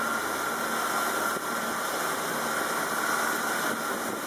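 Small passenger boat's engine running steadily under an even rush of wind and water noise.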